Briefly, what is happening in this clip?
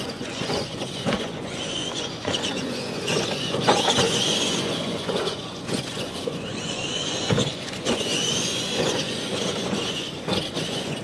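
Electric RC monster trucks racing on a dirt track: motors whining up and down with the throttle over tyres scrabbling on dirt, with a few sharp thumps as the trucks hit or land off the ramps.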